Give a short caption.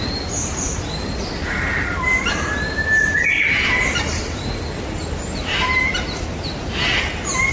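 Songbirds singing and calling.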